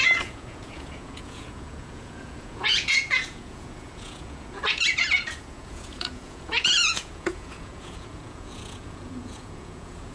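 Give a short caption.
Domestic cat meowing for cat grass held above its reach.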